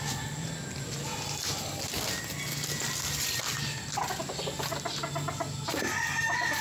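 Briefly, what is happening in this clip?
Chickens clucking and calling.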